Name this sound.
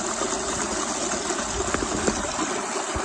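stream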